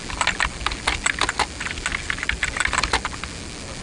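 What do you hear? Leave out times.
Typing on an old iMac keyboard: faint runs of quick keystrokes broken by short pauses.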